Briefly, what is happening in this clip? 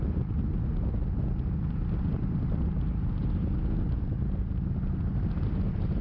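Kawasaki Vulcan 1700 Vaquero's V-twin engine running at a steady highway cruise, with wind rushing over the microphone.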